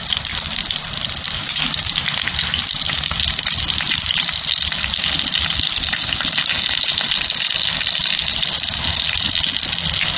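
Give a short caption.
Steak sizzling in a cast-iron skillet over a wood fire: a steady hiss full of small, rapid pops and crackles.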